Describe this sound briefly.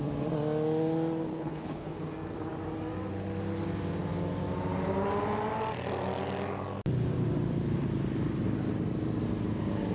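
Sport motorcycle engines revving through tight bends, their pitch rising and falling again and again as the bikes pass.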